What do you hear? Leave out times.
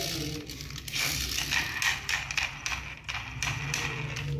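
Small diecast McLaren P1 model car being handled: a stretch of scratchy rubbing and rattling.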